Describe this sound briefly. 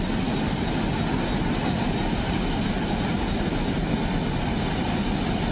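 Water rushing out through the open spillway gates of a large dam in a steady, even roar heavy in low rumble: a flood release with fifteen gates open.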